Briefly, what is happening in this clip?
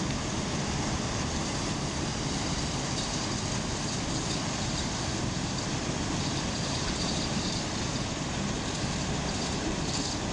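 Marine diesel engines running with a steady, loud, low rumble as a tug works a departing cargo ship.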